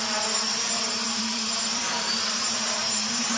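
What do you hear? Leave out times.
Hubsan X4 H502E mini quadcopter's motors and propellers whining steadily in flight, the pitch wavering up and down as it adjusts thrust.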